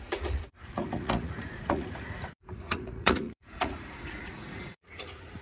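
A few sharp knocks and clicks from a backhoe loader's steps and cab door as a man climbs up into the cab, over a low wind rumble, with no engine running. The sound cuts out briefly several times.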